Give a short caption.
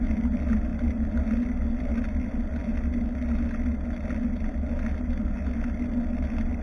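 Steady rumble of wind buffeting a bicycle-mounted action camera's microphone, mixed with tyre and road noise from riding.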